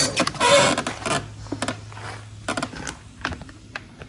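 Hard plastic ATV body panels handled by hand: a rustling scrape for about the first second and a half, then a few scattered light clicks and taps as a cover is fitted.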